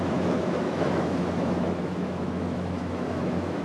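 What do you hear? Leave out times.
Large party fishing boat's engines running with a steady low drone as it pushes through rough water, with waves splashing and wind buffeting the microphone.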